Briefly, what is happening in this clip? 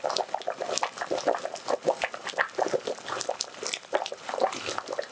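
Pot of beef-skin stew boiling with a dense run of small irregular pops, while a ladle stirs through it in the metal pot.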